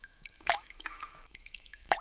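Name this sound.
dripping water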